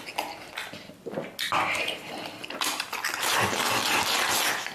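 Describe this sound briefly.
Close-up eating sounds.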